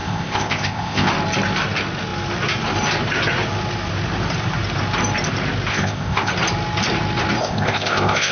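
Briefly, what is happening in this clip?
Excavator at work: its diesel engine running steadily with a faint high whine, over repeated cracks and clatter of rock and soil.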